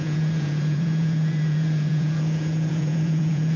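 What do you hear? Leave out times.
Towing motorboat's engine running at a steady speed, a constant drone, with wind and rushing water.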